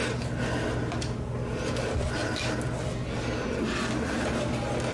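Knife slicing and scraping through a mangrove snapper on a plastic cutting board as the fillet is cut free, with scattered faint scrapes and a sharp tap about two and a half seconds in.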